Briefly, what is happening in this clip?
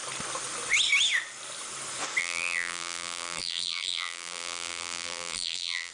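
Green-cheeked conure chittering while bathing.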